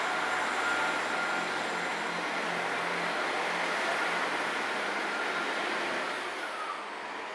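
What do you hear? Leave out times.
East Midlands Trains Class 158 diesel multiple unit running alongside the platform.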